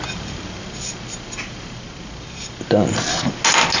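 A few faint, short brushing strokes: a small paintbrush whisking stray dry enamel powder off a copper dish.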